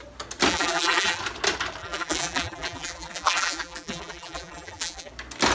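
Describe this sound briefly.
Hornady Lock-N-Load AP progressive reloading press being cycled while loading 9mm.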